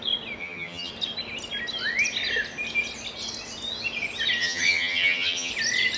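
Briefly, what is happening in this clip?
Many songbirds singing at once, a dense chorus of overlapping chirps and trills, with a faint steady low hum underneath.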